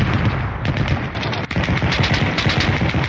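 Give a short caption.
Sustained automatic gunfire: long, rapid bursts with a few brief breaks between them.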